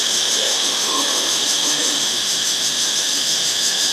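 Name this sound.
cricket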